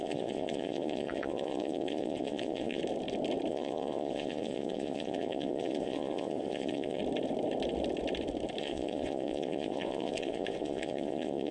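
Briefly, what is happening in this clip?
Underwater noise picked up by a hydrophone: a steady, intense mechanical-sounding drone.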